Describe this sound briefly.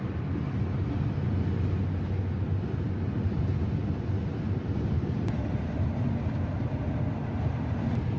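Steady low rumble of a car at highway speed, road and tyre noise heard from inside the cabin.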